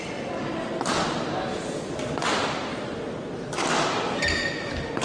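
Badminton rackets hitting a shuttlecock in a rally, faint sharp strikes about every second and a half that ring on in the sports hall, with a brief shoe squeak on the court floor about three and a half seconds in.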